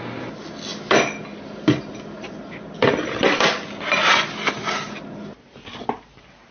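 A metal spoon clinking and scraping against a small ceramic ramekin and a glass jar as a spread is scooped out, a series of sharp clinks, then dishes and cutlery clattering as the ramekin is set down by a plate on a wooden tray; the clatter dies away near the end.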